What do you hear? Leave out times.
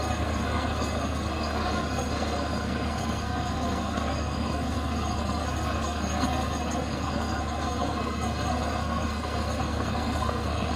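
Truck-mounted borewell drilling rig running steadily while drilling: a loud, constant drone of its engine and air compressor, with the noise of the drill working in the hole and no change through the stretch.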